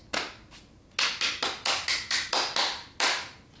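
A person clapping their hands quickly, about eight sharp claps in a row at roughly five a second.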